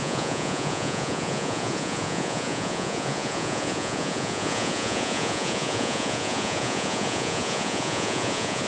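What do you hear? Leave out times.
Rocky mountain stream rushing over small cascades: a steady, unbroken wash of running water.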